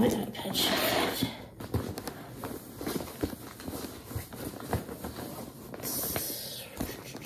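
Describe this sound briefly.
Handling noises of a tote bag being packed.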